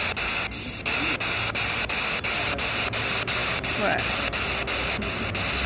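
Spirit box sweeping through radio stations: a steady static hiss chopped into short steps about four times a second.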